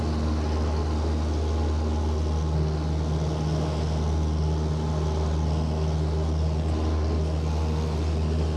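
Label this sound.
light aircraft engine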